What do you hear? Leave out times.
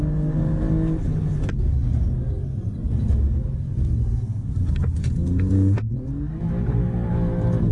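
Alfa Romeo Giulia Quadrifoglio's twin-turbo V6 pulling hard under full throttle, heard from inside the cabin.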